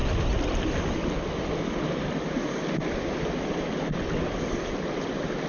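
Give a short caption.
Shallow river current running steadily over stones, with a few sharp knocks.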